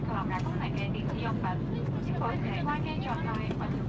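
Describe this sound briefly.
Steady in-flight cabin drone of an Airbus A340-300, engine and airflow noise, with a voice talking continuously over it.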